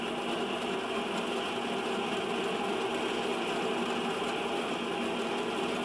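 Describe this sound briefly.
MX210V mini lathe running while a parting tool cuts into a workpiece spinning in an ER32 collet chuck.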